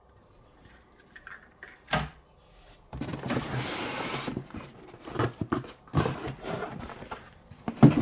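Unboxing handling noise: scattered clicks and knocks of parts and packaging, with a loud rustle about three seconds in that lasts about a second and a half.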